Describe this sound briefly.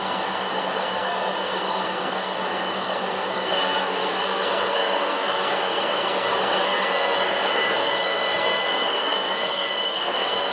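Kobelco E485 excavator running with its hydraulics under load as it lifts a rolled-over truck back onto its wheels on a chain: a steady mechanical drone and whine whose tones change a few times.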